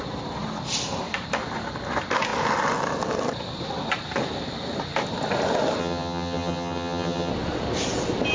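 Skateboard wheels rolling on concrete, with several sharp clacks of boards striking the ground, over the steady noise of traffic. A high-pitched beeping comes near the end.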